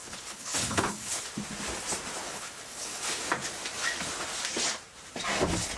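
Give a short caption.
Rustling of a plastic shopping bag and a jacket being handled and taken off, with footsteps and several sharp knocks.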